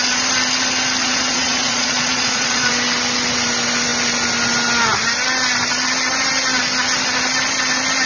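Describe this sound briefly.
Electric blender motor running at full speed, blending yogurt and strawberries.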